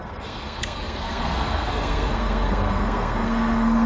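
A road vehicle passing outside, a rushing rumble that grows steadily louder, with a single sharp click about a second in.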